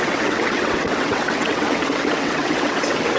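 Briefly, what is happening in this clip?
Small brook running.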